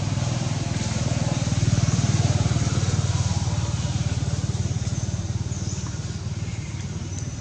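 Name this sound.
vehicle engine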